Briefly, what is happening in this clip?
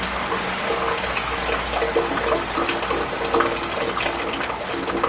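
Steady rain on a tiled roof, with many small drops ticking and dripping.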